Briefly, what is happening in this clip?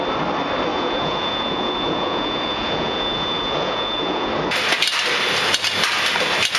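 Skew rolling mill running, rolling a red-hot steel bar into balls between its spiral-grooved rolls: loud steady machine noise with a thin high whine.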